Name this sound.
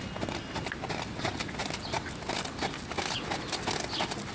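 horse hooves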